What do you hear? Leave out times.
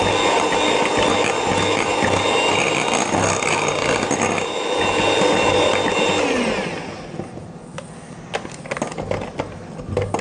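Electric hand mixer running steadily, its twin beaters whisking flour into cake batter in a glass bowl.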